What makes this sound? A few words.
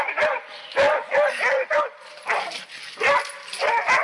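dog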